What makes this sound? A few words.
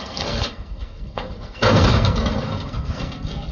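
impact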